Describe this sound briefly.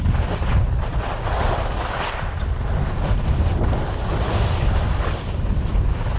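Wind rushing over an action camera's microphone while skiing downhill.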